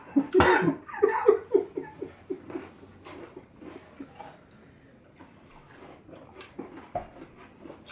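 Laughter in a run of short, even pulses for about two seconds, right after a joke, then dying down into scattered small clicks and faint noises.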